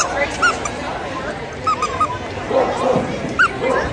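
A dog giving several short, high whimpering yips.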